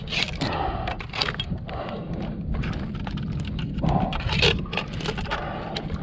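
Irregular scrapes, cracks and small snaps of ash branches and twigs as a climbing arborist moves and works among them in the tree.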